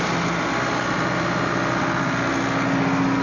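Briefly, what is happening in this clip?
Ford 6610 tractor's four-cylinder diesel engine running steadily under load, driving a Çetin Kayalar automatic hay baler as it picks up windrowed alfalfa.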